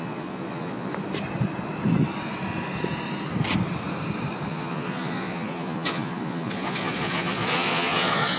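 Brushed electric motor and propeller of a small RC plane (a HobbyZone mini Super Cub converted to a biplane) whining in flight, its pitch wavering up and down with throttle and distance. Soft footsteps and handling bumps sound underneath, and a louder rushing noise builds near the end as the plane comes in close.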